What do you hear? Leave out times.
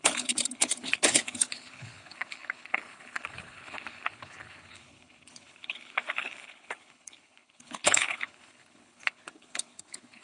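Carrera Hellcat mountain bike being ridden over a rough dirt trail: a steady clatter and rattle of the bike's parts and tyres, with many sharp clicks and knocks over bumps.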